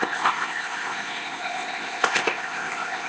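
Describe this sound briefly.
Metal rear brake hardware being handled at the caliper bracket.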